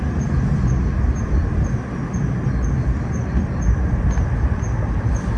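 Low, steady rumble of a suburban street at night, with a faint high chirp repeating evenly about twice a second.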